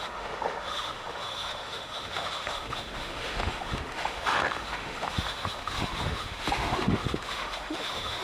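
Spinning reel's drag buzzing in spells of a second or two as a big wels catfish pulls line off against the bent rod, over wind noise on the microphone.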